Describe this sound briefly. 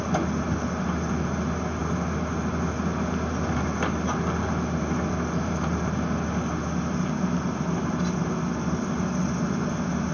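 Tata Hitachi crawler excavator's diesel engine running steadily under working load, a loud, even low drone, while the boom and bucket work.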